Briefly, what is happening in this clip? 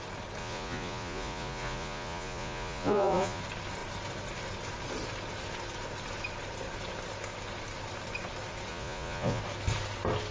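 Sliced onions and food pieces sizzling steadily as they fry in a non-stick wok.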